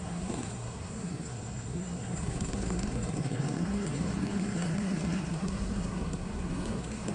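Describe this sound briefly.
Street sound.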